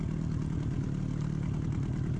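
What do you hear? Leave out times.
Boat's outboard motor running steadily at trolling speed.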